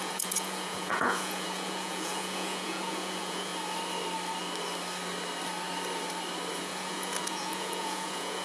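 A couple of light clicks and one sharp knock about a second in, from pliers and a 3D-printed nylon gear being handled on a workbench. After that only a steady low hum of room tone, while the nylon gear strip is twisted by hand without an audible sound.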